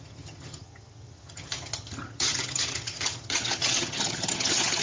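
Clear plastic zip-lock bag crinkling as it is handled. It is nearly quiet at first, then irregular crackling starts about one and a half seconds in and turns louder and busier from about two and a half seconds.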